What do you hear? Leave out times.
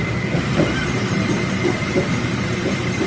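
Crankshaft grinding machine running with a steady whine, with irregular metal clanks as a heavy six-cylinder crankshaft is handled and seated in its chuck.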